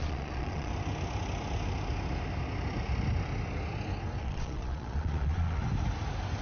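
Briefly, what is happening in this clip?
Steady low rumble of vehicle engine noise in the background.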